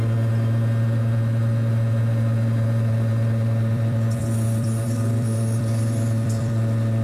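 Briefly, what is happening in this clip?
Piaggio Ape 50's small two-stroke single-cylinder engine running at a steady speed under way.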